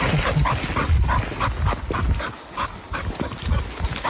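A hunting dog panting in quick, regular breaths, about three a second, quieter in the second half.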